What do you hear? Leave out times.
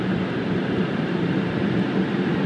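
Drying blowers of a gantry car wash running, heard from inside the car's cabin as a steady rushing air noise.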